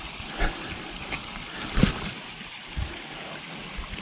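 Steady hiss of flowing stream water, with three short, soft thumps, the loudest about two seconds in.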